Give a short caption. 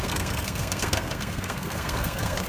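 Small open vehicle driving along a gravel path: a steady low rumble with scattered crackling clicks from the tyres on the gravel.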